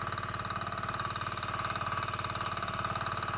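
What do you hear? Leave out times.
Small gasoline engine of a pesticide power sprayer running steadily at constant speed.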